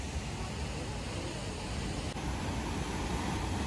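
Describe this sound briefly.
Aharbal waterfall rushing through a rock gorge into its plunge pool.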